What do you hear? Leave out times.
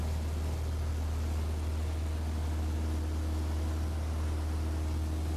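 Cessna light aircraft's piston engine and propeller at full power, a steady low drone heard inside the cabin through the takeoff roll and climb-out.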